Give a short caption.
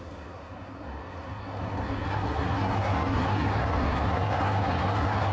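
Engine of a pro stock four-wheel-drive pulling truck running loud and steady.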